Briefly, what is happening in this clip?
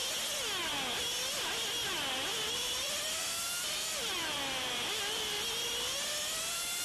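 Racing engine heard onboard at high revs and very loud. Its pitch sweeps down and climbs back up again and again as the vehicle slows for corners and accelerates away.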